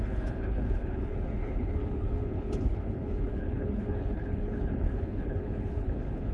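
A vehicle driving along a snow-covered highway, giving a steady, loud low rumble of tyre and engine noise.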